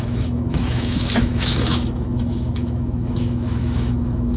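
A brief rustle of a diamond painting canvas and its plastic cover film being handled, about a second in, over a steady low hum.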